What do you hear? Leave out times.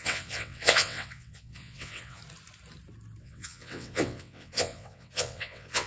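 Slime being kneaded, stretched and pressed by hand: rapid sticky clicks and wet pops in bursts, with short pauses between them.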